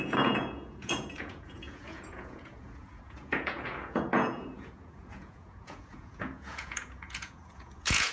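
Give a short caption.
Hand tools working on a bare Hyundai Accent engine during disassembly: scattered sharp metal clicks and knocks.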